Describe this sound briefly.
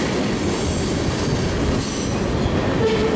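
Freight train cars (covered hoppers and a tank car) rolling past close by: a steady noise of steel wheels on rail with a few brief high-pitched wheel squeals.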